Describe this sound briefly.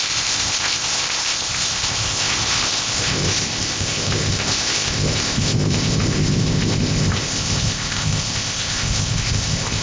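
Steady rain falling on pavement.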